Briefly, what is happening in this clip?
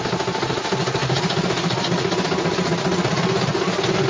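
CNY portable computerized embroidery machine stitching a design: the needle runs in a rapid, steady chatter over the motor's whir.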